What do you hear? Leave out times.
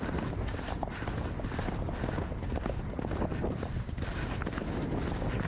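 Wind rushing and buffeting over the rider's camera microphone as the horse gallops, with the beat of its hooves on turf running through it.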